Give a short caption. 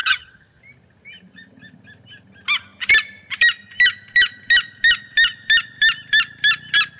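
Red-legged seriema calling.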